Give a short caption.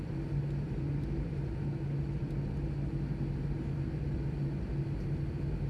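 Airbus A320's CFM56-5B engines idling as the jet taxis after landing, heard from inside the cabin over the wing: a steady low hum over a rumble.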